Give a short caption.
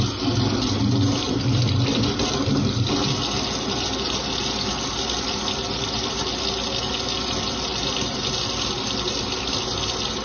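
Kitchen tap running, its stream pouring over a kitchen knife blade and into a stainless steel sink as the knife is rinsed.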